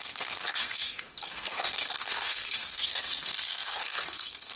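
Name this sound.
aluminium foil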